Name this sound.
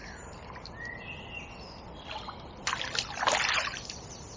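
fish splash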